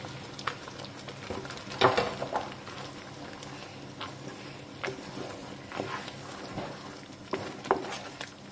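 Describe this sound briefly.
A spoon stirring fox nuts into a simmering curry in a pan.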